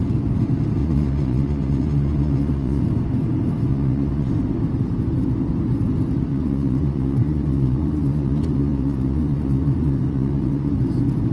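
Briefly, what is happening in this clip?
Steady low roar inside the cabin of a Boeing 737 MAX 8 in flight: the drone of its CFM LEAP-1B turbofan engines mixed with airflow over the fuselage.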